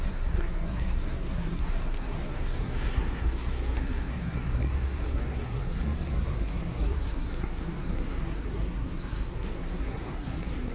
in the Park, Traffic Sound
Sony PCM D50+ Soundman OKM II
Yilan County, Taiwan, July 2014